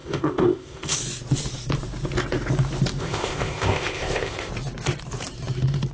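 Cardboard box being handled and opened by hand: irregular knocks, taps and rubbing of the card, loudest in a short clatter about half a second in and a sharp knock about five seconds in.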